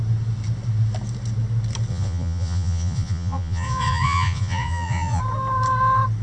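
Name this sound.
rooster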